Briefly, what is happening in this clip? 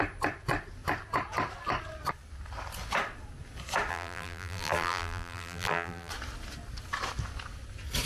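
Knife chopping food.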